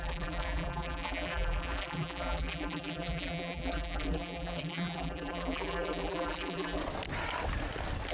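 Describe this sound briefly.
Mountain bike ridden fast over a rough trail: many quick rattles and clicks from the bike over bumps, tyre noise, and wind buffeting the microphone.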